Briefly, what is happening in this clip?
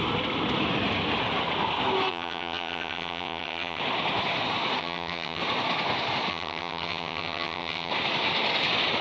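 Passenger train of economy coaches passing close by at speed: a steady rush of wheels on rails and rolling coaches.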